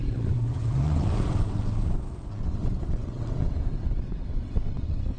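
Dune buggy engine running under load while driving over sand, its note climbing and then dropping about one and a half seconds in.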